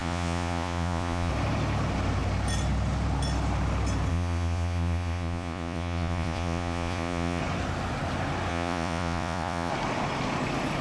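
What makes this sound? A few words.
police siren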